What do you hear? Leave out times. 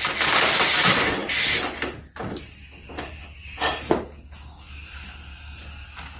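Ratchet strap being cranked tight to take the weight of the engine.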